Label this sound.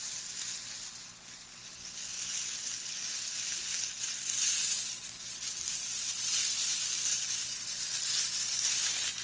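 shredded paper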